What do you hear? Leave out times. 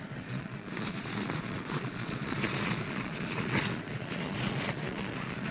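Thin nylon backpack fabric rustling and crinkling as it is handled and folded.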